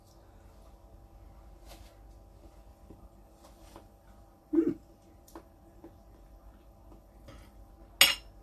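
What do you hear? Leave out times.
A few sharp, separate clinks of a metal fork against a plate while someone eats.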